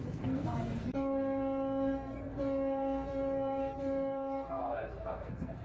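Boat horn sounding two blasts on one steady tone, a short one about half a second in and then a longer one of about two and a half seconds, signalling the boat's departure from the dock.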